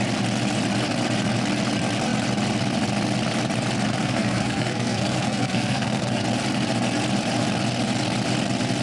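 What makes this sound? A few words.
dragster engine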